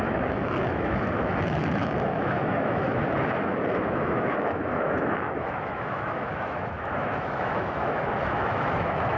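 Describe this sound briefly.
Jet roar from a Boeing F/A-18 Super Hornet's twin General Electric F414 turbofan engines as it manoeuvres in tight turns. The roar is continuous and rises and falls several times as the jet turns and passes.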